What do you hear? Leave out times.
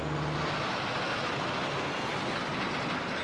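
Diesel semi-trucks driving past, engines running under tyre and road noise, one after another.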